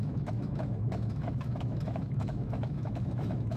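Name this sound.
horse hooves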